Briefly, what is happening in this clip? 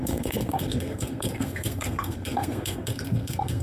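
Chopsticks beating raw eggs in a white ceramic bowl: a fast, steady run of clicks as the sticks knock against the side of the bowl.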